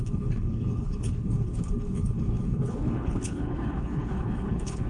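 Cabin noise of a jet airliner taxiing after landing, heard from inside the cabin: a steady low rumble with a thin steady whine and scattered clicks and rattles. About three seconds in, a higher whine with many overtones slides up and then holds.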